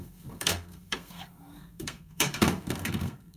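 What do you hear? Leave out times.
A plastic floorball stick being picked up and handled, giving a series of knocks and clatters.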